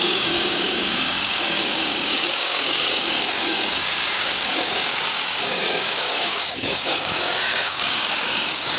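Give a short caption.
Power tool spinning a coral abrasive stripping disc against the truck cab's sheet steel, grinding the paint off down to bare metal.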